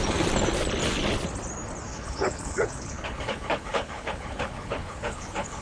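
A dog panting quickly, about three breaths a second, after a louder hissy noise in the first second and a half.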